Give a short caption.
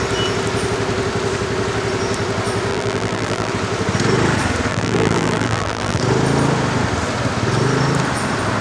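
Road traffic: car engines running slowly.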